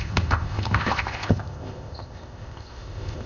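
Handling noise in a small fishing boat: scattered knocks, clicks and rustles as gear is moved and a long-handled landing net is picked up and swung out over the side. Faint water sounds and a steady low hum run underneath.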